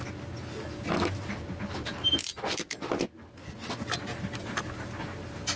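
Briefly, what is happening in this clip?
Scattered small clicks and rustles of hands working thin wires, wire strippers and a crimping tool while putting crimp pins onto power-supply wires, over a faint steady hum.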